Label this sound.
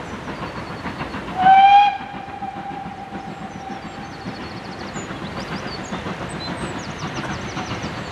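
steam locomotive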